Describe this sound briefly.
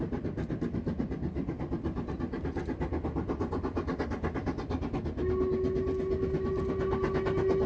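Steam locomotive hauling a train of coaches.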